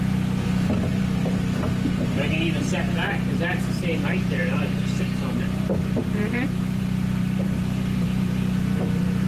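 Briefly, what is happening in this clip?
Flat fieldstones being shifted and set down on a plywood subfloor.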